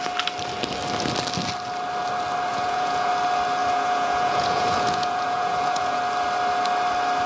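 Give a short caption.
Z-axis stepper motor of an Elegoo Mars 3 resin printer running, driving the build platform down its lead screw to the home (zero) position.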